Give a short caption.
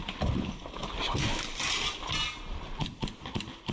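Airsoft guns firing.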